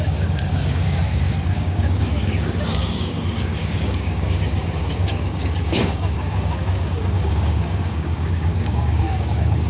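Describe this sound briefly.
Ford Mustang Boss 302R's V8 idling steadily, a low even engine note that does not change.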